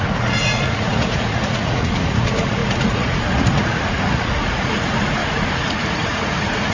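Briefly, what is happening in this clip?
Miniature ride-on train's carriages rolling along the track, wheels rumbling and rattling on the rails.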